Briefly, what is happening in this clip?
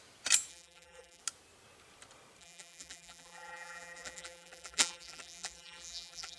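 Metal clicks and knocks of a Derya Lion Trap semi-automatic shotgun's barrel being worked back onto its magazine tube and receiver.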